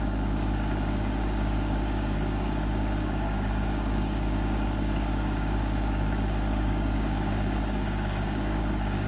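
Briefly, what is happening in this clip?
TYM T25 compact tractor's diesel engine running steadily at a constant speed while it drives the backhoe hydraulics digging a trench.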